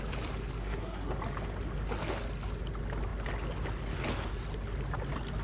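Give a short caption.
Wind rumbling steadily on the microphone.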